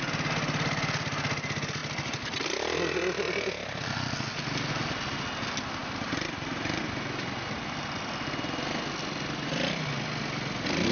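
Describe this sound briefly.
A 125cc pit bike's single-cylinder engine with a makeshift exhaust, running and revving as it is ridden along the road, its pitch rising and falling with the throttle.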